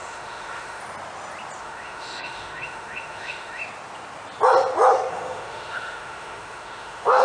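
A dog barks twice in quick succession about four seconds in, and twice more near the end. Before the barks, a bird chirps several times.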